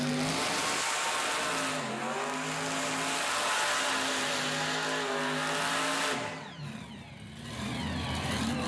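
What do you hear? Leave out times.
Monster truck engine revving hard over and over, its pitch climbing and falling with each burst of throttle.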